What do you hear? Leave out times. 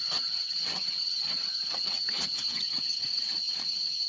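Steady, unbroken high-pitched drone of an insect, a cricket or cicada, with faint scattered ticks and rustles underneath.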